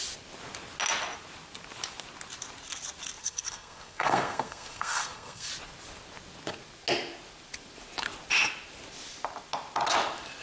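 Handling noises from a tap wrench and 3D-printed plastic parts on a wooden workbench: about five separate clicks and knocks as tools and parts are put down and picked up, with faint rubbing as a printed sleeve is screwed onto its tapped shaft.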